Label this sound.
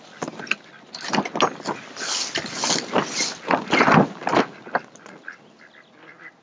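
plastic sheeting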